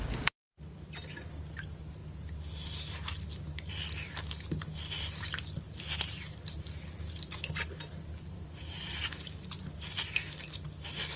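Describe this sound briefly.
Hands squeezing and breaking chunks of green slime in a glass bowl of water.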